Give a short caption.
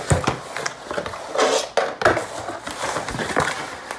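A cardboard box being unpacked. A knife slits the packing tape.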